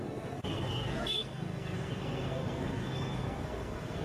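Busy street ambience of crowd chatter and traffic, with a short vehicle horn toot about a second in.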